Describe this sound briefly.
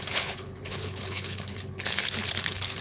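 Plastic food packets crinkling irregularly as they are handled, with short pauses, over a steady low hum.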